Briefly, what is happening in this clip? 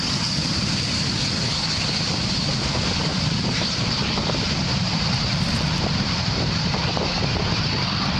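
Aero L-39 Albatross jet trainers' turbofan engines running at high power on the takeoff roll.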